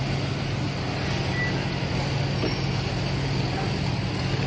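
Steady supermarket background noise at a checkout counter: a constant low hum under a general hiss and murmur, with a short faint beep about one and a half seconds in.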